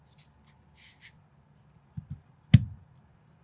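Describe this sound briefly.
Plastic building bricks being handled and snapped together: faint scattered clicks and small knocks.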